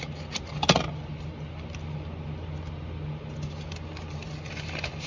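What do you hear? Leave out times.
Paper envelope being handled and opened.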